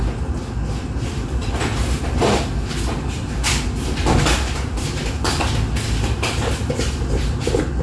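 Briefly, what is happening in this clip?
Kitchen background: a steady low hum with scattered light knocks and clicks.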